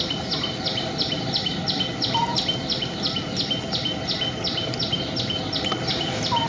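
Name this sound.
animal call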